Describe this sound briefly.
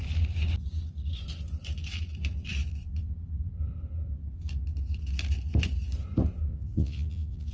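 Hands handling a roll of tape and silver craft wire.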